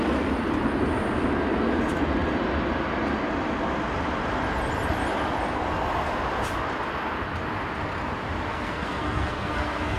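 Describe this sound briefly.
Airbus A321-231's twin IAE V2500 turbofan engines at take-off thrust during the take-off roll: a steady loud roar that slowly fades as the jet moves away down the runway.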